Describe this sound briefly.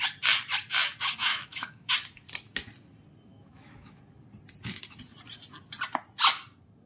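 Long latex modelling balloon squeaking under a toddler's teeth and fingers.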